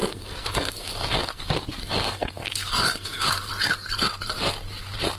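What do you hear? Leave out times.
A block of pressed shaved ice being bitten and chewed, with a dense run of crisp, irregular crunches as the ice is broken off and ground between the teeth.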